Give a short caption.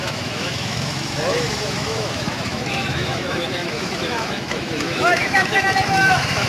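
People's voices talking, over a steady low hum, with a few brief sharp clicks.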